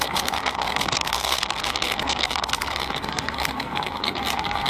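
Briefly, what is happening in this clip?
Electric mountain bike on a gravel track: a steady motor whine over constant rattling and tyre noise.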